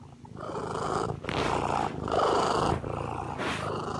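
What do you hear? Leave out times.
Domestic cat purring close to the microphone, swelling and fading in a steady rhythm.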